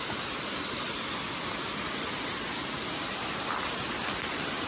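Steady rushing of water pouring from a spring that never dries up. A single sharp click sounds about four seconds in.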